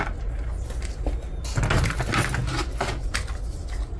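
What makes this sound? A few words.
electric screwdriver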